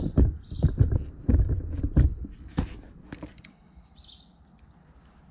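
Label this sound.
flaring tool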